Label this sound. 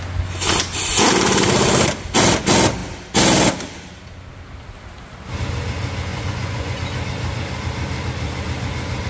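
tractor engine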